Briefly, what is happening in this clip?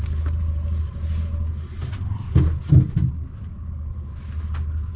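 Low steady rumble with a few sharp knocks.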